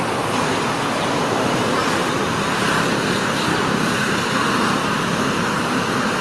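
Steady background noise, an even rushing hiss with no distinct calls or knocks in it.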